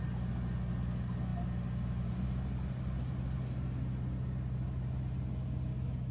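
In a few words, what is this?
diesel engine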